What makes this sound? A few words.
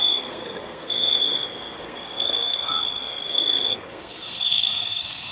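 cricket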